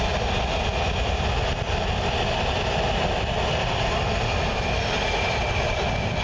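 A Washington Metro subway train running through the station at speed without stopping: a loud, steady rumble of the cars passing on the rails. A thin, steady high whine joins in over the second half as the last car goes by.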